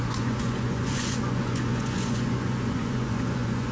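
Small craft scissors snipping the ends of a narrow ribbon: a few faint, short snips and a brief rustle, over a steady low hum.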